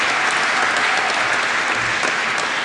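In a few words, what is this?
applause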